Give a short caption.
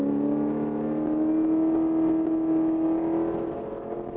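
Ford XE Falcon's 351 V8 under hard acceleration on a hillclimb run, heard from inside the cabin.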